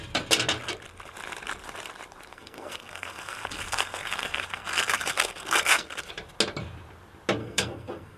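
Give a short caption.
Clinks, knocks and scrapes of steel camp-stove parts (poker, stainless stove-pipe sections and stove body) being picked up, set down and fitted on a glass tabletop, in irregular bursts.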